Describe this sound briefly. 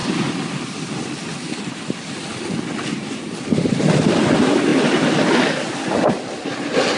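Wind buffeting the microphone over the hiss and scrape of edges sliding on packed snow during a run down a groomed slope, rising and falling in waves.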